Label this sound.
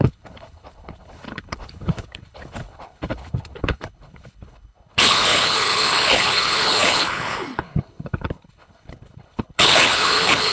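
domino joiner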